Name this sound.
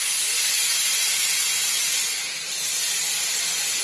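steam locomotive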